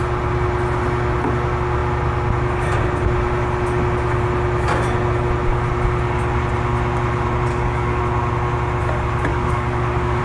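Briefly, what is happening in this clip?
Steady low hum with a faint held tone, broken by a few soft, sharp clicks.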